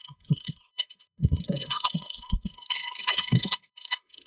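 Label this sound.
computer mouse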